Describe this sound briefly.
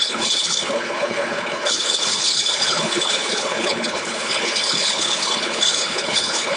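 Wood lathe running steadily with a turning chisel cutting a spinning gamari wood blank: a steady machine hum under a rough scraping hiss of the cut.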